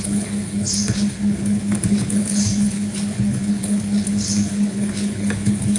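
Slow typing on a computer keyboard: faint, scattered key clicks at a few a second, over a steady low electrical hum.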